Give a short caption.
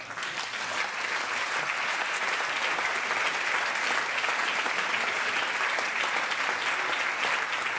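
Audience applauding.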